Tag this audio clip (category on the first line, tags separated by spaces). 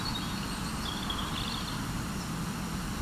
Soundscapes > Nature
soundscape raspberry-pi natural-soundscape phenological-recording alice-holt-forest nature field-recording meadow